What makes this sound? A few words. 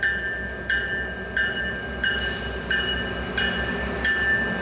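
locomotive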